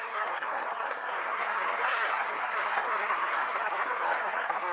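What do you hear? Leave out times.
Steady rushing wind noise, an even hiss with no rhythm or distinct events.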